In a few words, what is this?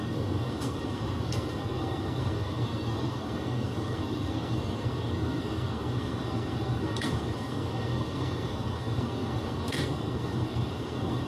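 furnace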